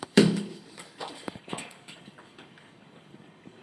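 Knife chopping an apple on a wooden desktop: a quick run of sharp knocks in the first two seconds, the loudest about half a second in, then a few faint taps.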